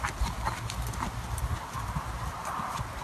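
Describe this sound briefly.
Hoofbeats of a horse trotting on a sand arena.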